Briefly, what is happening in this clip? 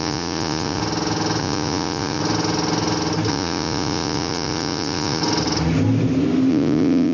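363 cubic inch Ford small-block stroker V8 running on an engine dyno.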